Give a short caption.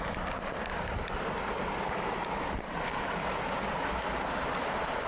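Small waterfall spilling over a rock face and splashing into a rock pool: a steady rush of falling water.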